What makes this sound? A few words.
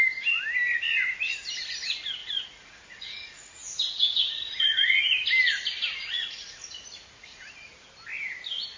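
birds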